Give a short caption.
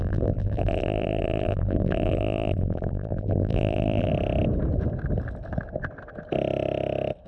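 Wind rumbling on a body-worn camera's microphone over heavy breathing while running.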